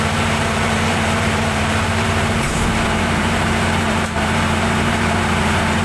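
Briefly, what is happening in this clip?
Perkins diesel generator set engine running steadily at constant speed.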